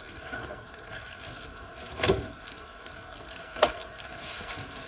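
A few light clicks and taps of small hard objects being handled over a faint hiss, the two sharpest about two and a quarter and nearly four seconds in.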